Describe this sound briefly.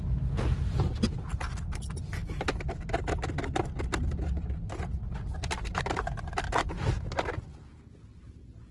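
Overlock serger running at speed, stitching and trimming the edge of the fabric with its cutter.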